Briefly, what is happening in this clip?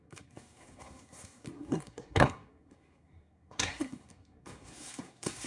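Cardboard boxes being handled and unpacked: a string of knocks and thuds as boxes are bumped and set down on a table, with short stretches of paper and cardboard rustling in between.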